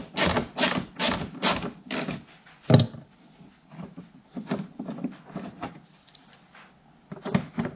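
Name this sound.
ratcheting screwdriver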